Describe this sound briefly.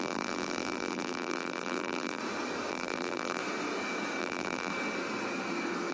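360 S7 robot vacuum cleaner running in Max suction mode, its loudest setting: a steady rush of fan and suction noise with a thin high whine.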